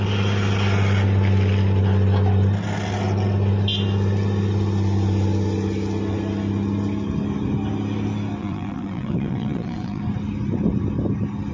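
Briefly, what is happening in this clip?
Komatsu PC200 hydraulic excavator's diesel engine running steadily under load while it digs gravel, with scattered knocks and clatter of stones.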